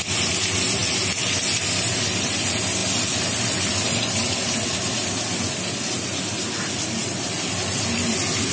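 Cut vegetables frying in oil in a wok, a steady sizzling hiss.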